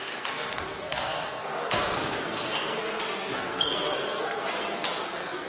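Table tennis balls clicking against tables and paddles from several rallies at once, irregular sharp ticks throughout, with a few short high squeaks.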